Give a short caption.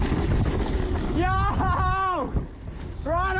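Mountain bike descending a rough dirt trail at speed, heard from a chest-mounted camera: a steady rush of wind on the microphone over the rumble of tyres on dirt and frequent knocks and rattles from the bike over bumps.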